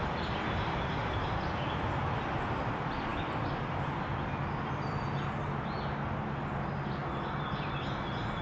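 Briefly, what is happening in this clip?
Steady hum of highway traffic.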